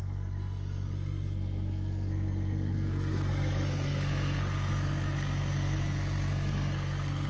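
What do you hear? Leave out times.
Towable diesel site air compressor running steadily with a low engine hum.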